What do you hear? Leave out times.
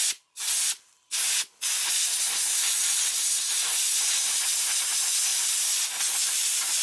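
Compressed-air blow gun blasting air through a dirty pleated engine air filter to blow the sand and dust out: a few short blasts.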